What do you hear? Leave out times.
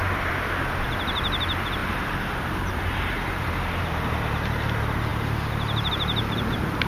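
Insects calling.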